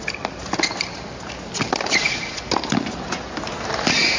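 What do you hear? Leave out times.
Tennis rally on a hard court.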